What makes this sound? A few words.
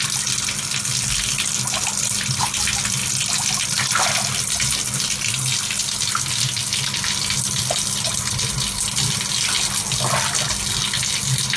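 splashing water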